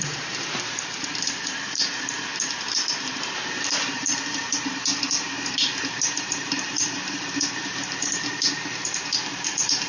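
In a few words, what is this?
cat drinking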